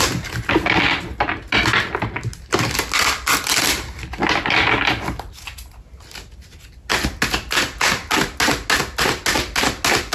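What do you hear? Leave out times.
A deck of oracle cards being shuffled by hand, a rapid run of papery clicks.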